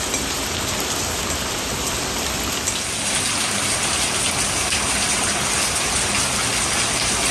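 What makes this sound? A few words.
rain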